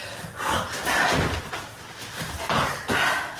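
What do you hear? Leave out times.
Irregular dull thumps of feet and knees landing on exercise mats over a wooden floor as two people repeatedly drop to a kneel and jump back up.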